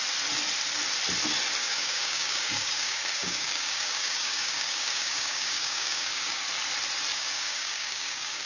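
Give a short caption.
Liver strips and sliced peppers sizzling steadily in a frying pan while being stirred with a spatula.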